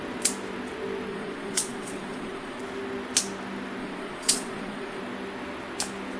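Campfire crackling: sharp wood pops about once a second over a steady hiss, with a steady low hum underneath.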